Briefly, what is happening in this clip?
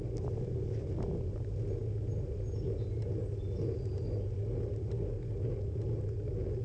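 Steady low rumble of a road bike's tyres and the road surface shaking a handlebar-mounted camera, mixed with wind on its microphone, with a few faint ticks.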